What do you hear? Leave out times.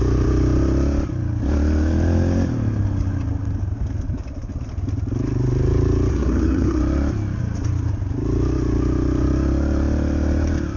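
Yamaha dirt bike engine being ridden hard, revving up and easing off again and again.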